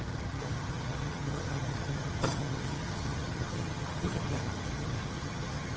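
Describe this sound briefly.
1972 Dodge Challenger's engine idling, heard close up from the front grille: a steady low rumble, with a few faint clicks.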